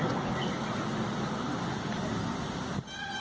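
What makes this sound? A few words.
horn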